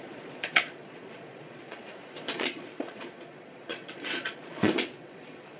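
A few scattered knocks and clatters of kitchen utensils being set down and handled on a counter, with the loudest, a thump, about four and a half seconds in.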